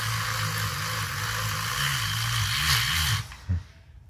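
Handheld battery milk frother whisking coffee in a glass: a steady motor hum with a whirring, frothing hiss, which stops abruptly about three and a half seconds in.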